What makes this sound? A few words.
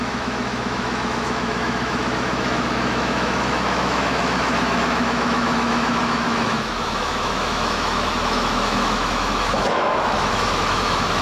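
diesel engine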